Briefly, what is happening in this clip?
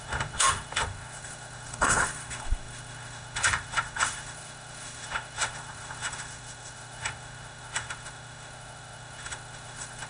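Scattered sharp clicks and taps.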